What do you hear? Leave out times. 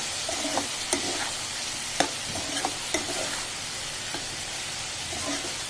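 Chopped vegetables frying in spiced oil in a pan with a steady sizzle, while a spatula stirs them, knocking and scraping against the pan at irregular intervals.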